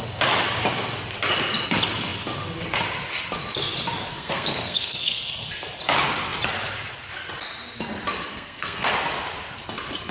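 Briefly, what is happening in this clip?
Badminton rally.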